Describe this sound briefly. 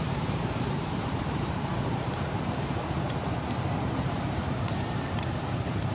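Steady low outdoor rumble of background noise.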